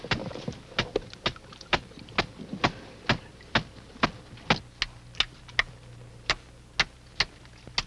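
Repeated sharp knocks of wood on wood as brush poles are driven down into a herring weir's brush fence. The knocks come in a quick cluster at first, then settle to an even beat of about two a second.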